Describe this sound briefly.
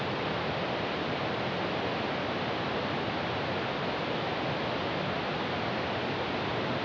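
Pink noise from Logic Pro's Test Oscillator, a steady hiss.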